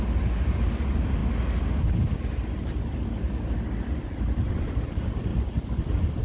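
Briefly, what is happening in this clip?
Wind buffeting the phone's microphone.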